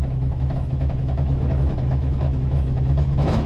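Renault Clio S1600 rally car's engine running steadily at low revs, heard from inside the cockpit while it waits at the start during the countdown.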